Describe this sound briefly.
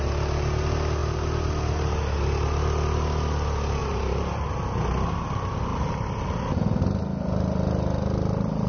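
Small garden tractor engines running steadily as the tractors are driven through mud.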